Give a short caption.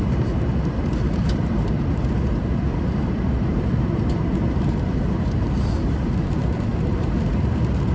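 Steady jet engine and airflow rumble heard inside the cabin of a Boeing 737-800 powered by CFM56-7B turbofans, deep and unchanging, with a faint thin whine above it.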